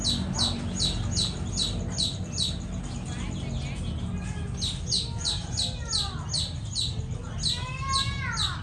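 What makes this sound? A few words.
bird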